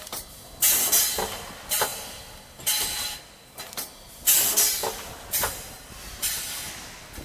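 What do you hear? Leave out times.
Vertical form-fill-seal packaging machine running.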